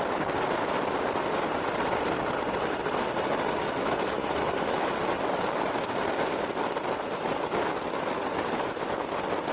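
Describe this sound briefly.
Steady rush of wind and road noise from a motorcycle cruising along at road speed, heard from a camera mounted on the bike, with a faint crackle of wind buffeting.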